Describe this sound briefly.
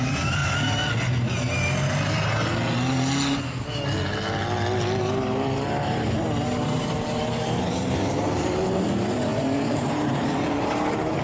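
Drift cars' engines revving hard, the pitch climbing and dropping again and again as they are driven sideways through a corner, with tyres squealing.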